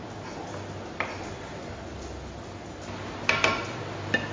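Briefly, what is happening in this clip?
A black cooking spoon stirring a pan of thick curry, knocking and clinking against the pan a few times.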